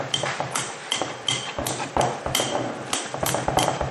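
Metal fork mashing boiled potatoes in a cut-glass bowl, clicking against the glass in an even rhythm of about three taps a second.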